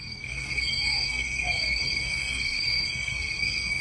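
A chorus of insects singing: several steady, shrill high tones, with one call repeating about once a second, over a low rumble.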